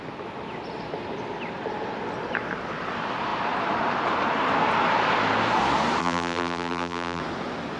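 Street traffic: a road vehicle approaches and passes, its road noise swelling to a peak about halfway through and then fading.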